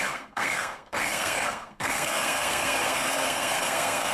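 Ninja food processor blending a poblano, cream cheese and milk sauce. It is pulsed three times in quick succession, each burst spinning up and down, then runs continuously with a steady high motor whine.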